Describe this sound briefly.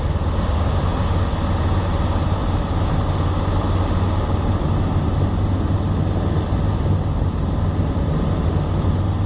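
Light single-engine aircraft's piston engine and propeller running steadily in cruise, heard from inside the cabin, with airflow noise over the airframe.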